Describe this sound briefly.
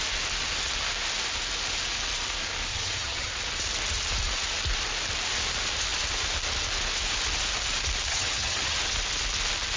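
Emergency flare burning with a steady sputtering hiss, swelling and fading as it is swung from side to side.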